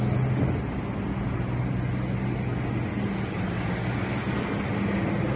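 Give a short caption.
Truck engines running with steady roadway noise.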